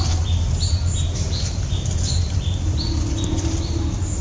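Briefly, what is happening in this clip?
A cow moos.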